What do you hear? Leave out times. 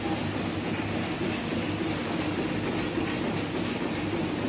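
Horizontal flow-wrap packaging machine running steadily, wrapping trading cards in clear film at full speed: a continuous mechanical noise with a steady low hum.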